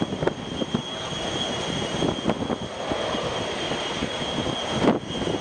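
Boeing 737-800's CFM56 jet engines at taxi power, a distant steady jet noise with a thin high whine over an uneven rumbling crackle.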